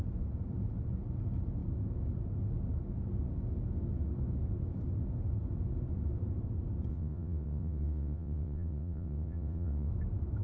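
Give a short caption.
Steady low rumble of a car driving along a highway: engine and tyre road noise, unbroken, with a few faint ticks.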